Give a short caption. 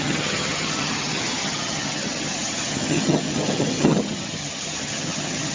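Steady rushing roar of a large waterfall.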